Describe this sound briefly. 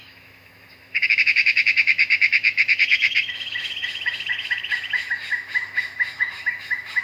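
Woodpecker nestlings begging from a tree nest hole.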